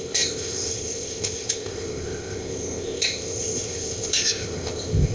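Kitchen knife cutting through a soft steamed sandesh and clicking against the steel plate beneath, about five sharp clicks spread over several seconds.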